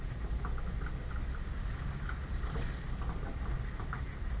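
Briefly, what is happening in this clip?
Land Rover 90 driving along a wet gravel track: a steady low rumble of engine and tyres, with scattered small clicks and rattles throughout.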